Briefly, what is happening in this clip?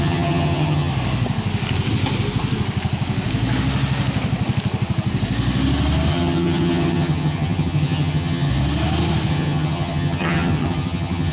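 Wheel loader's diesel engine working under load.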